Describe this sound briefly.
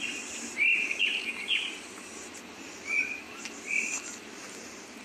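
Birds chirping.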